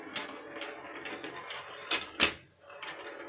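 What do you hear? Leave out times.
A metal ball rolling along the zigzag track of a mechanical rolling ball timer's tilting tray, with small ticks as it turns the corners.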